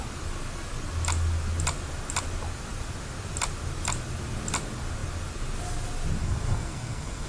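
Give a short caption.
Computer mouse clicking irregularly, about fifteen sharp clicks spread over the stretch, over a low steady background hum.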